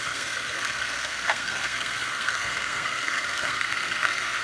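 Pork chops searing in hot oil in a skillet: a steady sizzle as the sides brown.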